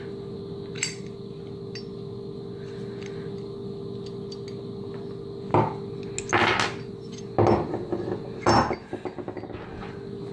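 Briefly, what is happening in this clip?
Nickel boron-coated Fail Zero bolt carrier group being taken apart by hand: about ten scattered sharp metallic clicks and clinks as its pins and parts are handled and set down on a wooden table.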